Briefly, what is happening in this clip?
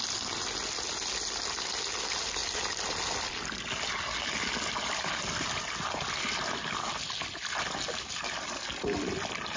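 A stream of water pouring into a basin of floating vegetables, a steady splashing gush.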